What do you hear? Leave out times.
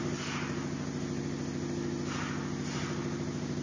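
Richpeace four-head CNC punching and perforation machine running.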